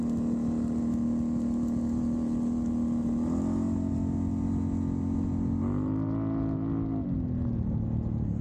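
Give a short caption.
Can-Am Renegade ATV's V-twin engine running at steady revs. Its pitch dips and climbs again several times as the throttle is eased off and opened up on the trail.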